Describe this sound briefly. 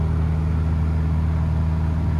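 Single-engine light plane's piston engine and propeller heard from inside the cockpit, running steadily at low power.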